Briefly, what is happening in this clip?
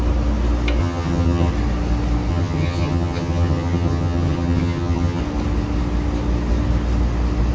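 Steady mechanical hum over a low rumble, with a few light metallic clicks from brass valve core removal tools being turned on the condensing unit's service valves as the Schrader cores go back in.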